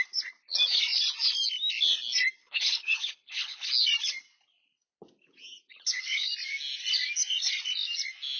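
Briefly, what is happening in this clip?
A mixed flock of birds squawking and chattering loudly at one another while they squabble over food.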